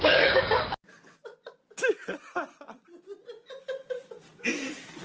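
About a second of loud rough noise that cuts off abruptly, then a person laughing softly in short bursts that rise and fall in pitch.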